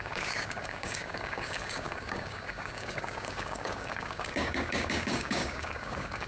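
Plastic spatula stirring rice that is simmering in water in a non-stick pot, over a steady hiss. About four seconds in comes a quick run of scrapes and knocks against the pot, lasting about a second.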